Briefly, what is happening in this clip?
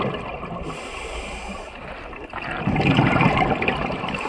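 A scuba diver's regulator breathing, heard underwater.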